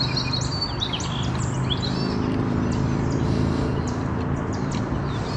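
Songbirds chirping and singing, short repeated calls, over a steady low hum of outdoor background noise.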